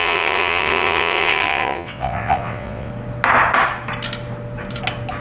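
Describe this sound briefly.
KitchenAid stand mixer running with its rotary shredder attachment as it shreds cheese.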